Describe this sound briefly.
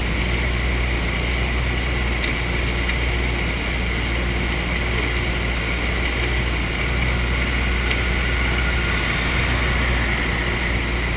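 Kioti 3054 compact tractor's diesel engine running steadily, faint and distant.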